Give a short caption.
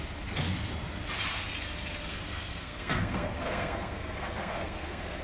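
Automatic car wash running.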